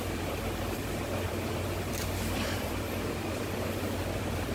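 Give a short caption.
Steady low hum of room noise in a large hall, with a few faint clicks.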